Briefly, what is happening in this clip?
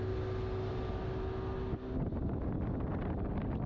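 Bass boat's outboard motor running steadily at high speed, a constant drone over rushing water.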